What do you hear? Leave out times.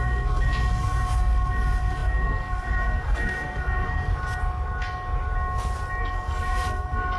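Railroad grade-crossing bells ringing steadily over the low rumble of an approaching train.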